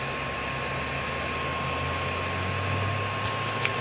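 Steady whir of small electric fans with a low hum and a faint constant high tone underneath.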